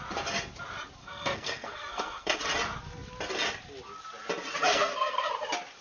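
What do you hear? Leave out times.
Animal calls mixed with repeated clattering knocks.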